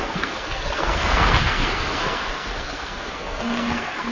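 Wind on the microphone over water washing at the shore, a steady noise that swells briefly. About three and a half seconds in come two short low tones in a row.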